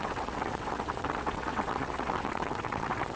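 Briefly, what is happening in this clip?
A wide pan of red dakbokkeumtang (spicy braised chicken) broth at a hard boil: a dense, steady bubbling and popping, with a low, steady hum underneath.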